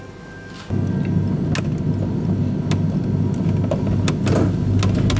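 Refrigerator humming steadily with its door open, with sharp knocks and clatter of items being shifted about inside it, the loudest near the end; the sound cuts off abruptly just before the end.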